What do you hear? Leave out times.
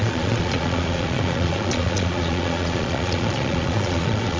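Steady low hum around a gas stove, with a few sharp clicks of cooking chopsticks knocking against a hammered metal saucepan as vegetables simmering in miso broth are stirred.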